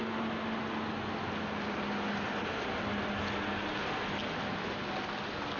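John Deere tractor's diesel engine running steadily as it drives past, towing a twin-axle muck trailer, a little louder about halfway through as it passes.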